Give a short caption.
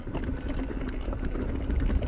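Mountain bike on a rocky dirt trail: the rear freehub ratchets in a steady buzz while the rider coasts, with frequent clicks and knocks as the bike rattles over rocks and low wind rumble on the mic.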